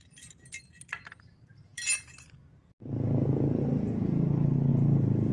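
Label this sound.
crossbow trigger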